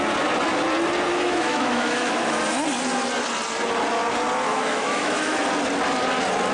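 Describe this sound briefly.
A car engine running at speed over road noise.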